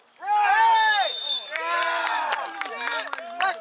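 Spectators yelling and cheering at a soccer match, several voices overlapping in long drawn-out shouts that start about half a second in. A brief high steady whistle sounds about a second in.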